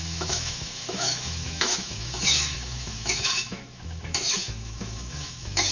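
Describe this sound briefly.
Metal spatula scraping and clinking against a wok as tempe with chilli and shallots is stir-fried, with a steady sizzle underneath.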